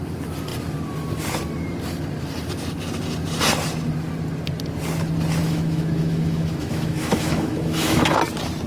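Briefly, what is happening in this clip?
Low steady hum inside a car cabin, with rustling and a few soft knocks as hands handle a fleece beanie and puffer jacket.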